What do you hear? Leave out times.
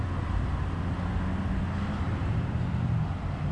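Road traffic at a stop: a steady low engine hum from an idling pickup truck and cars alongside, with engine pitch rising and falling as vehicles move off.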